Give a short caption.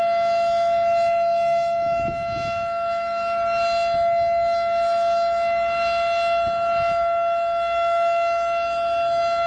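A 1954 Federal Sign & Signal Model 7 warning siren sounding its full alert: a loud, low tone held steady at one pitch, with overtones.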